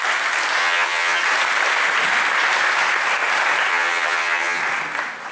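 Audience applauding: a dense, steady clapping that starts at once and fades away near the end.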